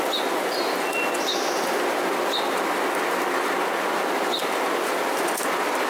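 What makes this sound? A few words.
bird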